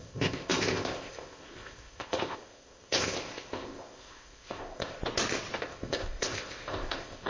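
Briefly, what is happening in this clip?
New Year's Eve fireworks going off.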